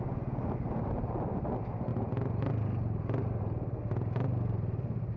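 Motorcycle engine running steadily under way, with a few short sharp clicks in the middle.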